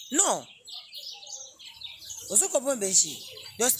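A person's voice: a short exclamation that sweeps up and back down in pitch about half a second in, a quieter stretch, then talking again from about two and a half seconds.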